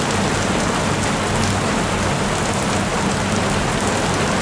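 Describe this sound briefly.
Steady rain falling: an even hiss with a light patter of drops.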